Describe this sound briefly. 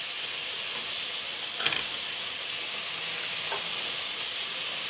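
Chicken and vegetables sizzling steadily as they stir-fry in a nonstick wok. A few short scrapes and knocks of the slotted spatula against the pan come through.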